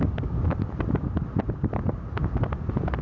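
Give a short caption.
Wind buffeting the microphone while travelling along a road: a loud, rough low rumble with frequent crackles.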